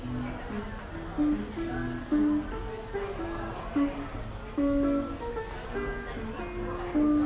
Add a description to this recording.
*Best with headphones* Eating, drinking, listening and people-watching at Cafe du Monde in NOLA. Street performer, traffic, dishes, talking, laughing, CA-14(quasi binaural) > Tascam DR100 MK2